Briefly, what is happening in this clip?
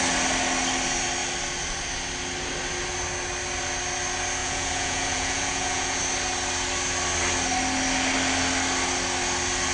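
Align T-Rex 450 V2 electric radio-controlled helicopter in flight: a steady high whine from its motor and spinning rotor blades.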